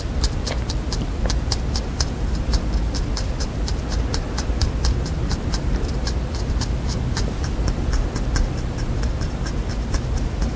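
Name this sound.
makeup tool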